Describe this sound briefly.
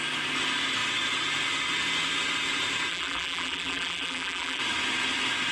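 Electric food processor motor running as it cuts butter into flour and sugar for cookie dough.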